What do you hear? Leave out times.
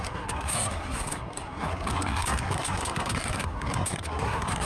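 Antonov An-225's six turbofan engines at takeoff power as the aircraft rolls away, heard from behind as a steady deep roar with a hiss on top, with gusts of jet blast buffeting the microphone.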